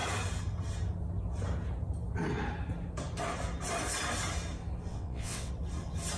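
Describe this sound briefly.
Several short rubbing and scraping strokes as the upper handles are turned and slid in the steel frame of a vertical climber, over a steady low hum.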